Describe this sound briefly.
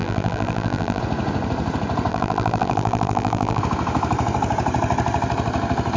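Two-wheel power tiller's single-cylinder diesel engine running steadily under load as it churns through a flooded paddy field, on a test run after repair.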